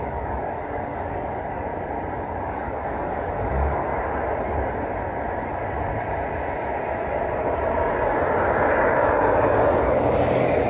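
Steady background rumble of road traffic that swells as a vehicle passes, peaking about nine and a half seconds in and then easing.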